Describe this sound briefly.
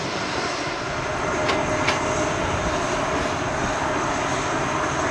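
Jet aircraft engine noise.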